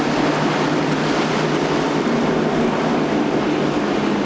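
Twin Mercury 300 outboard engines on a Boston Whaler cabin boat running at speed, a steady hum under the loud rush of hull spray and wind.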